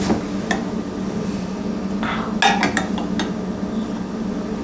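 A plastic quarter-cup measure clinking and knocking against a glass Pyrex measuring jug as water is scooped from it, with a few light clicks, then a short splashy noise and the loudest clink about two and a half seconds in. A steady low hum runs underneath.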